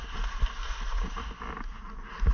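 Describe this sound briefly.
Wind buffeting a helmet-mounted action camera's microphone during a ski descent, a gusty low rumble.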